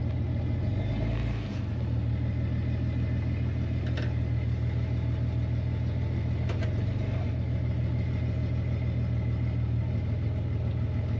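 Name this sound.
car engine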